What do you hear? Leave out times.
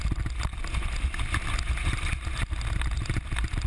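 Aluminium bass boat running under power across choppy water: a steady, heavy rumble of wind buffeting the bow-mounted camera, mixed with the hull's rush through the chop and the outboard motor underneath.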